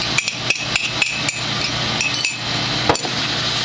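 Wooden spoon knocking against an aluminium roasting pan while stirring ground-meat filling. A quick run of sharp knocks with a brief metallic ring in the first second and a half, then a few spaced ones, the loudest about three seconds in, over a steady hiss.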